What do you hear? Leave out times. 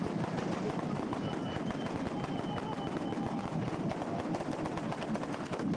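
An Italian batteria, a long chain of firecrackers laid along the ground, going off in a dense, unbroken rapid-fire rattle of bangs.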